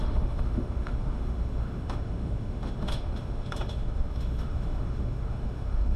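Blue jay landing on and clinging to a metal tube bird feeder, its claws and beak making scattered light clinks and taps on the feeder as it pecks at the seed.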